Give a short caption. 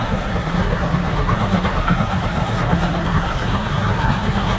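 BR Standard Class 2 2-6-0 steam locomotive 78022 passing with its train of coaches.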